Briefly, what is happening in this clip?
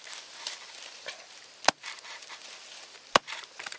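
Digging in dry, crumbly soil by hand.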